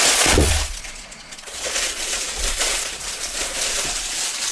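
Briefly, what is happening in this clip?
Packaging crinkling and rustling as a statue part is unwrapped by hand.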